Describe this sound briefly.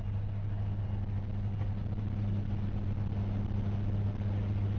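Single-engine propeller plane's engine and propeller droning steadily, heard from inside the cabin as the plane rolls along a grass runway.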